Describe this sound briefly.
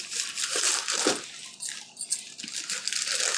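Plastic courier mailer bag crinkling and rustling in the hands as it is handled and opened.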